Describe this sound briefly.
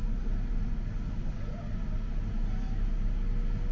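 Mitsubishi Crystal Mover light-rail car running along its guideway: a steady low rumble from the rubber tyres on the concrete track with a faint steady motor whine.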